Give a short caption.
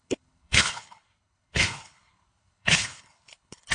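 Hatsan Sortie .22 pre-charged semi-automatic air pistol fired in rapid succession: the tail of one shot.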